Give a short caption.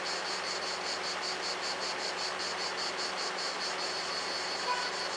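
Insects chirring steadily in a fast, even pulse, over a low engine hum.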